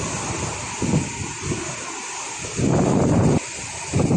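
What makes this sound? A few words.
wind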